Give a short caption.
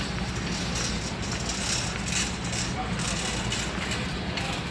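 Background noise of a large warehouse store.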